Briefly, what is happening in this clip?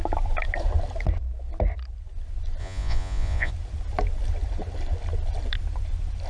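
Muffled underwater sound: a steady low rumble and wash of water, with many scattered clicks and pops.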